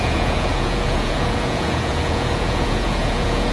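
Northern class 195 diesel multiple unit idling at a platform, its underfloor diesel engines giving a steady low rumble with a faint steady hum.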